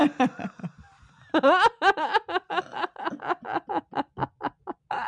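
Women laughing: a short burst at first, then after a brief lull a long run of quick pitched 'ha-ha' pulses, about five or six a second.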